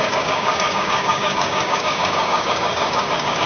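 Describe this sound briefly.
O scale model freight train running along the layout's track: a steady rumble of metal wheels on rail.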